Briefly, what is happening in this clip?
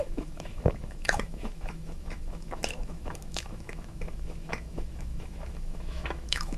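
Close-miked chewing of a cream-filled red bean bun (soft bread, whipped cream and sweet red bean paste), with many sharp mouth clicks throughout.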